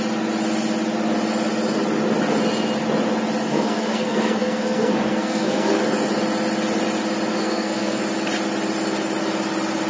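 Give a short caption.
Steady drone of running machinery with several fixed tones.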